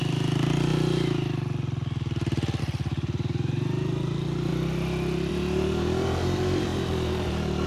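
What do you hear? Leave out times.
Motorcycle engine running under way on a loose sand track.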